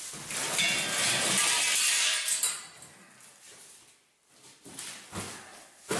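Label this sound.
metal parts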